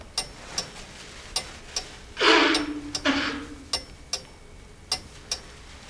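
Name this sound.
clock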